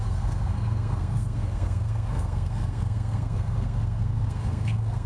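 Tour boat's engine running steadily: a constant low drone.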